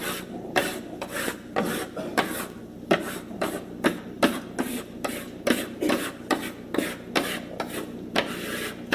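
Chalk scraping on a blackboard in quick, short strokes, about two or three a second, as a row of grass tufts is sketched.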